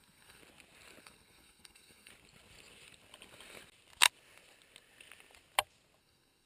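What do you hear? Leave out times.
Rustling of needles, twigs and leaf litter as chanterelle mushrooms are cut and picked by hand with a knife, with small scattered clicks.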